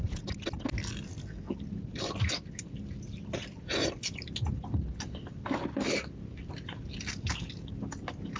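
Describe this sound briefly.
A person chewing and eating sea urchin close to the microphone, with irregular short clicks and bites.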